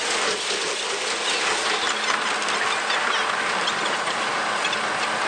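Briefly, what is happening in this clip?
KiHa 47 diesel railcar's engine and running noise, sped up fivefold so that it buzzes like a power tool.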